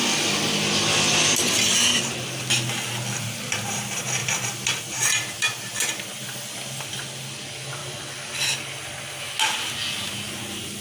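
Hot oil sizzling in a kadai as fried tikiyas are lifted out with a metal spoon, with several sharp clinks of the spoon against the pan. The sizzling is strongest at first and thins out as the pan empties.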